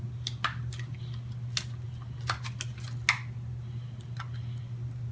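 Small plastic toy pieces clicking and tapping as they are handled and pressed together during assembly: about ten irregular sharp clicks over a steady low hum.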